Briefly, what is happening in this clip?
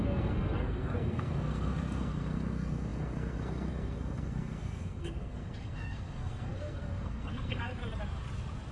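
Road traffic noise: motorbike and car engines running close by in a steady rumble, with scattered voices of a crowd over it.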